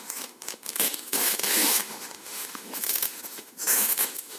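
Yellow packing tape being ripped off the foam wrapping of a parcel, in bursts of loud ripping; the longest lasts about a second, starting a second in, and another comes near the end.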